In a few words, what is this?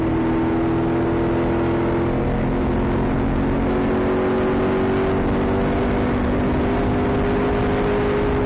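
race car engine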